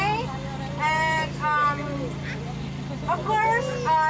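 A woman's voice through a handheld megaphone, speaking in short phrases, over a steady low hum.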